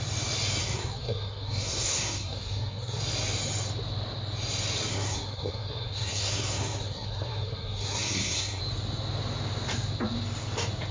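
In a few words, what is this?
blowing through straw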